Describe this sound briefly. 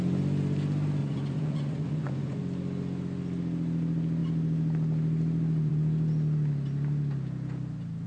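A vehicle engine running at low revs, its pitch rising and falling as it drives, with scattered light ticks and rattles.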